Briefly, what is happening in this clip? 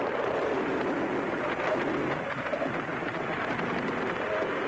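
Shortwave radio reception: a low steady hum.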